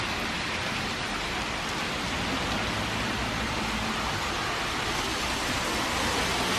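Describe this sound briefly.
Steady rain falling on wet pavement, mixed with traffic going by on the wet road: tyre hiss over a low engine rumble.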